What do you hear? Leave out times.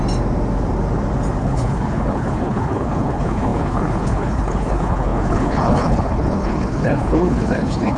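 Steady cabin noise of a Boeing 777-200ER at cruise: a loud, even rush of engines and airflow, heaviest in the low end.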